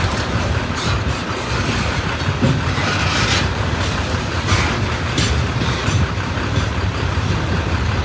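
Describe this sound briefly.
Open-top CSX hopper cars rolling past, with steady wheel-on-rail noise and clicks.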